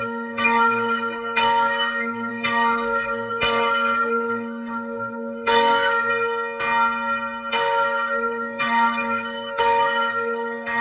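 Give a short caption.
Church bell ringing.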